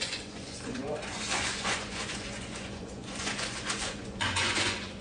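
Crinkling and rustling of a plastic bag of seafood boil seasoning being handled, in a few short bursts, over a steady low hum.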